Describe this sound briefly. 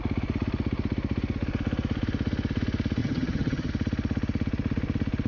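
Dirt bike engine heard up close from the bike being ridden on a motocross track.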